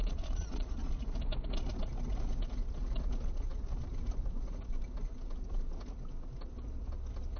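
Camper van on the move, heard from inside the cab: a loud, steady engine and road rumble, with many small ticks and rattles running through it.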